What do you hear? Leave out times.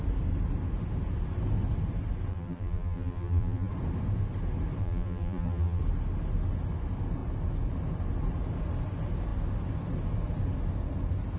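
Steady low rumble of a car driving on a freeway, heard from inside the cabin: tyre and engine noise.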